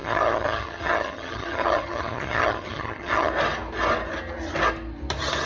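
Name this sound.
stirring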